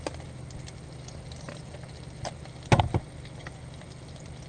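A metal spoon stirring and scraping rice around a bowl, with scattered small clicks and one louder knock about three seconds in, over a steady low hum.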